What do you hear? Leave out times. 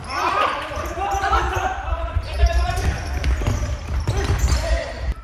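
Futsal play on an indoor court: sneakers squeaking on the hall floor in short rising and falling chirps, scattered thuds of the ball being struck and bouncing, and players calling out, all echoing in the hall.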